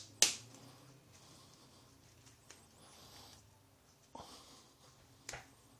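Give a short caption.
Hands slapping and pressing a ball of very stiff dough between the palms.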